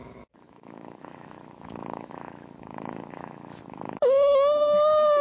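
A cat purring in a rapid, even rumble for about three seconds. Near the end a much louder held vocal note, steady in pitch, takes over for about a second and a half.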